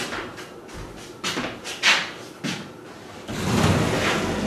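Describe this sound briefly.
Handling noise.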